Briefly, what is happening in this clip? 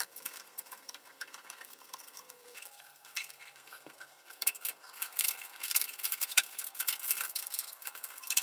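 Sped-up time-lapse sound of a laptop being reassembled by hand.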